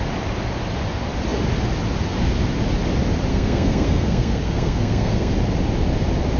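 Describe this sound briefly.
Large ocean waves breaking in a steady, continuous wash of surf, with wind rumbling on the microphone.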